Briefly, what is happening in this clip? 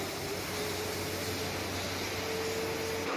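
Steady hiss and hum of a steel fabrication workshop, with a few faint held tones over the noise.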